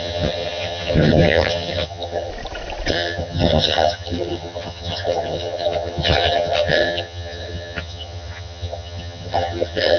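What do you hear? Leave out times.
Muffled underwater sound from a camera held below the surface by a snorkeler: water sloshing and gurgling, with scattered knocks and low thumps from the swimmer's movement.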